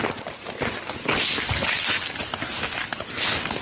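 Footsteps on a dirt footpath through grass and weeds, a few uneven footfalls over the seconds.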